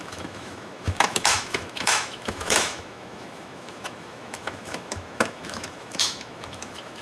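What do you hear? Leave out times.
Irregular sharp clicks and taps of a laptop's plastic and metal top case and keyboard being handled, turned over and worked on by hand.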